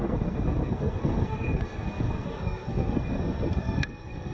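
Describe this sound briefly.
Kaabo Wolf King GT electric scooter riding on the street: dense wind buffeting and tyre rumble on the low-mounted action camera's microphone.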